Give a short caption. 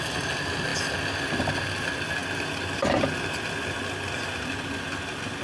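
Vargo Triad titanium alcohol stove burning steadily under a pot of water heating toward the boil, a constant hiss of flame and heating water.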